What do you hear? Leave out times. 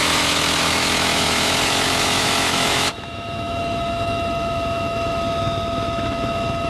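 Door-mounted minigun on a UH helicopter firing long, continuous bursts, each a fast buzzing stream of shots; there are four long bursts and one very short one. Between the bursts the helicopter's steady engine whine carries on.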